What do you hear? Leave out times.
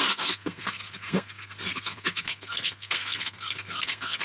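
Thin galvanized sheet steel rattling and scraping against a wooden workbench as the pieces are handled, with many sharp clicks and clinks from a hand pop-rivet tool joining them.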